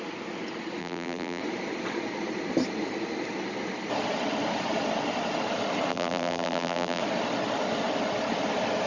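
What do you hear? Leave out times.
Steady whirring noise, like a fan running, with a few single sharp clicks.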